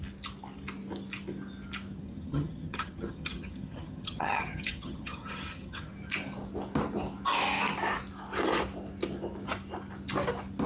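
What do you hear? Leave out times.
Close-up mouth sounds of a man eating rice and balado egg with his fingers: chewing and smacking in many short clicks.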